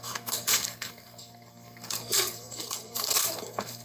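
Light clinks and clatter of kitchen utensils against dishes, with a few sharp knocks about half a second, two and a half seconds and three and a half seconds in, over a steady low hum.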